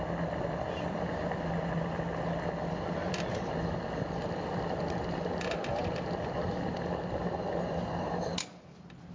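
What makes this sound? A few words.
fuel pump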